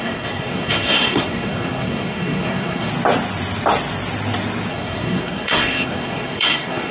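A metal utensil clinking against an aluminium wok: a short scrape about half a second in, then four sharp clinks, two light ones and, a few seconds later, two loud ones about a second apart.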